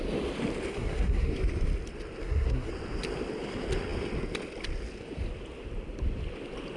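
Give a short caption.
Strong gusty wind buffeting the microphone over choppy river waves washing against the bank, with a few small clicks and taps.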